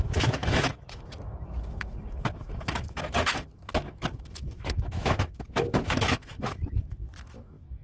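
Thin sheet-metal oven casing panels being pulled about and handled, in clusters of sharp metallic clanks, rattles and scrapes.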